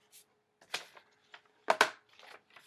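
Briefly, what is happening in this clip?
Handling noise from a handheld recording device being picked up and turned around: irregular clicks, knocks and rustling.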